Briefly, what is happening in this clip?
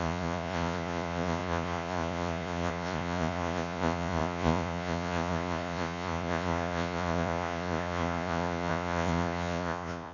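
Beko WM5122S washing machine turning its drum during the rinse: the motor hums steadily while the wet laundry and water slosh and tumble inside.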